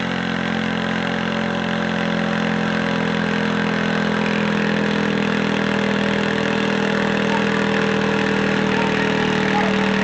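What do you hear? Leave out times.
Pulling garden tractor's engine running at steady high revs under load as it drags a weight-transfer sled down the track, growing steadily louder as it comes closer.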